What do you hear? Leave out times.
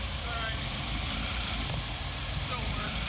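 Off-road Jeep engine running steadily, with onlookers' voices talking over it.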